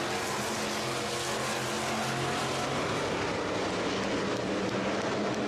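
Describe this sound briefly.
A pack of factory stock dirt-track race cars running at racing speed, their engines blending into one steady, loud sound.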